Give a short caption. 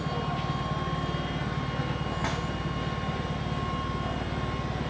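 A robotic tube-bending cell running, with a Yaskawa robot arm working a SOCO SB 90x8A MRV tube bender.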